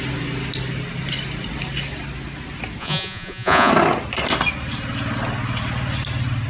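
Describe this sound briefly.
Metal carabiners being handled, clinking and clicking against each other and the table in scattered sharp clicks, over a steady low rumble in the background.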